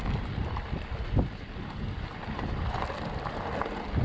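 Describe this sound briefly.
Wind rumbling on the microphone of a mountain bike riding a dirt trail, with tyre noise and frequent knocks and rattles from the bike over rough ground.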